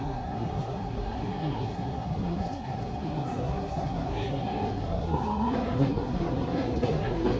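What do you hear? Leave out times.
Hanshin 5500 series electric train pulling away and accelerating: the traction motor whine rises slowly in pitch in several tones, growing louder as it gathers speed.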